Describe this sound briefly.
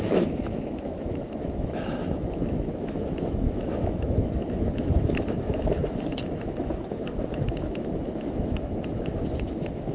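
Fat bike being ridden through snow: a steady low rumble from the rolling ride.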